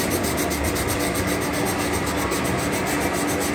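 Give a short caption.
Graphite pencil scratching and rubbing on paper during sketching and shading, continuous, over a steady low hum.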